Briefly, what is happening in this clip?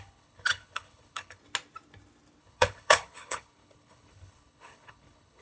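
Plastic case parts and circuit board of a handheld elevator service tool being handled and fitted together on a rubbery work mat: scattered clicks and knocks.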